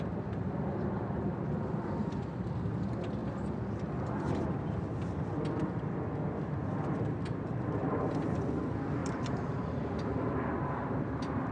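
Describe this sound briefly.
Steady low outdoor rumble, with faint scattered clicks.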